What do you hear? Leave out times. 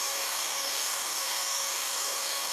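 Electric mixer running steadily, its beaters whipping heavy cream toward soft peaks.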